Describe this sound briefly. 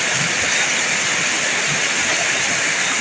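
Steady rushing of a swollen river in flood.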